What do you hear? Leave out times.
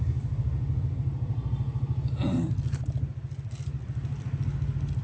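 A steady low motor rumble with a fine, even pulse, like an engine running at idle.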